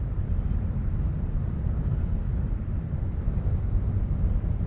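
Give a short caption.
Wind buffeting the camera microphone on a moving Honda Scoopy 110 scooter, a steady low rumble mixed with road noise.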